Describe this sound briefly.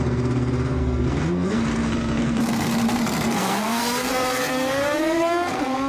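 Naturally aspirated Honda Civic hatchback drag car making a full-throttle pass: the engine revs climb steeply and drop back at each upshift, over and over.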